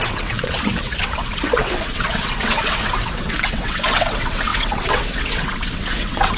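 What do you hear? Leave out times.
Small sea waves lapping and gurgling among shoreline rocks, with many irregular little splashes and trickles over a steady low rumble.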